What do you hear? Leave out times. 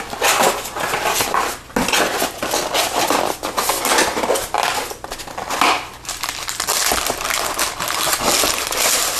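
Plastic or paper packaging being crinkled and handled in irregular rustling spells, with a few sharp knocks along the way.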